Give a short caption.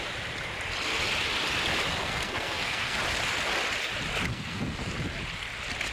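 Small waves breaking and washing over a pebble shore.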